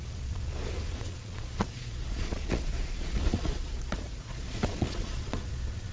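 Footsteps: a few irregular light knocks over a low steady hum.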